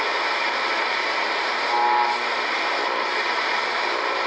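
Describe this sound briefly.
Shortwave receiver's AM audio while being tuned across the 22-metre broadcast band: steady static hiss, broken by a few brief whistles as the dial passes signals.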